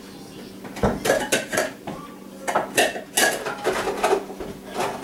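A utensil stirring in a metal pot of pasta, clinking and scraping against the pot in short clusters of knocks that start about a second in and recur to the end.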